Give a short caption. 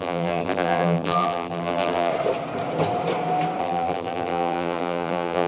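Resistance-controlled electric train, a Jomo Electric Railway 700 series rebuilt from Keio 3000 series cars, accelerating, heard from inside the car. The traction motor whine rises slowly and steadily in pitch over wheel-on-rail running noise, with a few sharp clacks.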